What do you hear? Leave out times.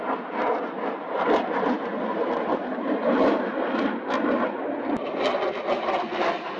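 Fighter jet flying overhead: loud, continuous jet engine noise with frequent sharp crackles through it.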